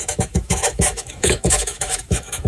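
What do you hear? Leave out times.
Felt-tip marker writing on paper on a clipboard: a run of short, faint scratching strokes, uneven in rhythm.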